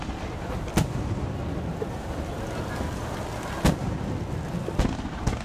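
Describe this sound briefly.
Aerial firework shells bursting: about six sharp bangs at irregular intervals.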